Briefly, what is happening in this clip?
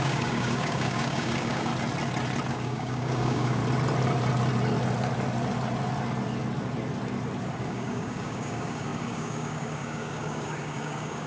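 Twin Yamaha 225 hp four-stroke outboards idling steadily out of the water, run on a flushing hose, with water splashing off the lower units.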